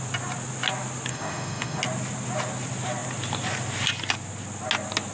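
Screwdriver working a small steel screw out of a wet/dry shop vac's electric motor: scattered metallic clicks and taps, the sharpest about three and a half seconds in and a few more near the end.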